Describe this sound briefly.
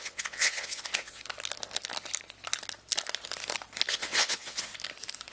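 Foil trading-card booster pack wrapper crinkling and crackling as it is handled and opened.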